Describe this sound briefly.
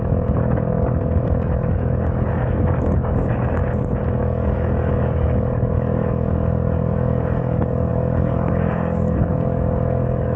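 Motorcycle engine running steadily at highway cruising speed under wind rush and wet-road noise.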